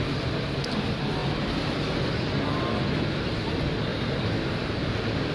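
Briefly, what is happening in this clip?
Steady background noise of a large, busy exhibition hall: a continuous wash of distant crowd murmur and ventilation.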